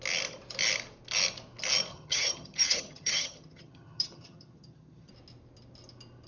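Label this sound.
ratchet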